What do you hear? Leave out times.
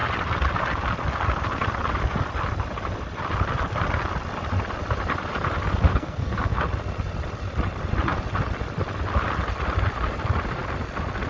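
Motorcycle running on the move.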